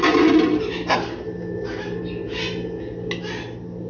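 A few light clicks and clinks of an aluminium pot lid and metal serving tongs, with soft scraping as pasta is lifted onto a plate, over a steady low hum.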